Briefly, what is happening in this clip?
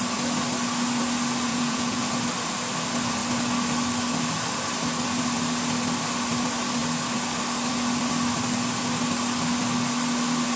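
Steady hum of a running fan motor, with one constant low tone and an even hiss over it.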